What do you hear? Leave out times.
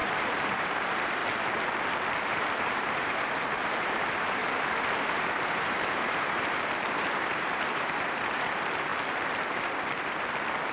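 Large hall audience applauding: dense, steady clapping that starts suddenly and keeps going without a break.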